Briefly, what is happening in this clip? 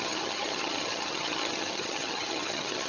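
Steady hiss of compressed air through a gravity-feed spray gun spraying paint, over the steady running of the air compressor that feeds it.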